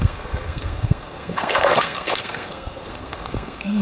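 Shallow stream water sloshing and splashing as someone wading in it reaches in to handle a beaver caught in a trap, with small knocks throughout and a louder splash about two seconds in.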